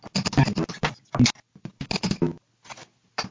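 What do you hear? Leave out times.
Light, irregular clicks, taps and scratches of steel strings being handled and fitted while a 1965 Fender Jazzmaster is restrung, as the strings go through the vibrato tailpiece and onto the tuners.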